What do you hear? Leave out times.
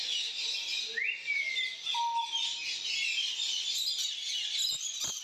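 A hall full of caged ringneck parakeets chattering, a dense high twittering throughout.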